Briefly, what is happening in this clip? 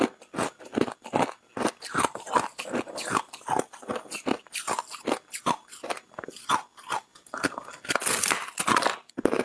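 Hard ice chunks crunching as they are bitten and chewed.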